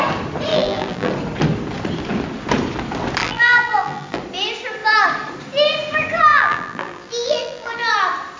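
Many children's and adults' voices chattering at once in a large hall, with scattered knocks and thumps. About three and a half seconds in this gives way abruptly to clearer high-pitched young children's voices, one after another with short gaps.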